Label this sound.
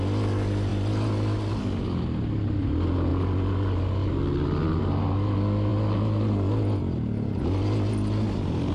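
quad bike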